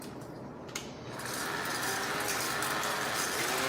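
Pampered Chef Flex+ cordless hand mixer switched on: a click, then its small motor comes on and runs steadily, beating eggs and cottage cheese in a stainless steel bowl.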